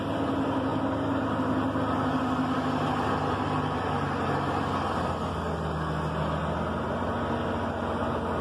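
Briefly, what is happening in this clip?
Car engine running under load from inside the cabin as the car climbs a gravel road, with steady road noise.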